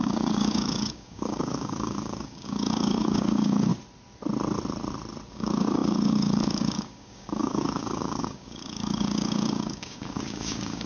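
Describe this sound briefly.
Domestic cat purring steadily.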